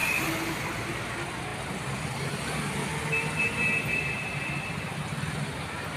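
Steady rumble of vehicle engines and street traffic, with a short high-pitched tone from about three to four and a half seconds in.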